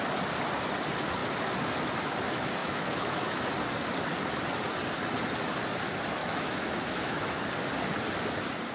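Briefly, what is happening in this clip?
Creek water rushing steadily, a constant even flow without breaks.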